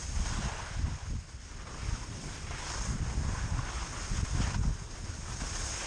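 Wind buffeting a GoPro's microphone during a ski run, with skis hissing over snow in swells every second or two.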